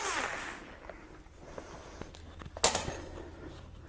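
Handling noise as a bicycle wheel is put down and the turntable is stepped off: a brief rushing swish in the first second, then one sharp knock a little before three seconds in.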